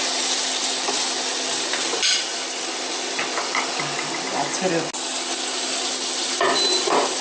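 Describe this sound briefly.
Sliced pork frying in a pan with a steady sizzle, while metal tongs and kitchen scissors work the meat.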